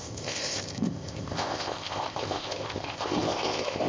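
Water splashing against a kayak while a hooked striped bass is landed. A few sharp knocks, then a louder flurry of splashing and knocking about two and a half seconds in.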